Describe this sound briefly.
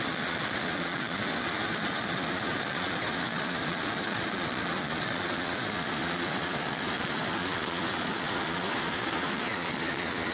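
Rain-swollen mountain river in flood, muddy water rushing over boulders through a rocky gorge.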